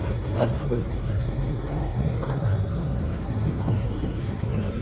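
Crickets chirping in a continuous high, rapidly pulsing trill over a steady low hum, with a faint voice in the background.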